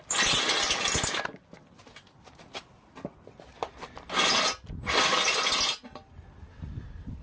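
Power drill with a step drill bit cutting into a cast aluminium engine sump, enlarging the drain hole to AN10 size for a weld-in fitting. It cuts in three bursts: one of about a second near the start, then two shorter ones around three and a half to five and a half seconds in, with quieter handling sounds between and afterward.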